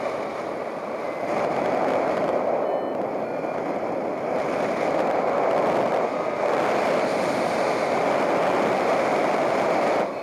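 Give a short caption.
Wind rushing over the microphone of a paraglider in flight, swelling and easing.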